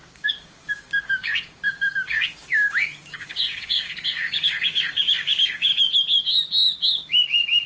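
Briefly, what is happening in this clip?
Small birds chirping and twittering in quick runs, nearly without pause.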